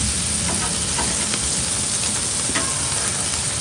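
Pork loin chops sizzling on the grate of a charcoal grill, with a few faint clicks of metal tongs as the chops are turned.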